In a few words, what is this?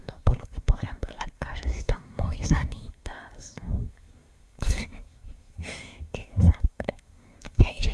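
whispering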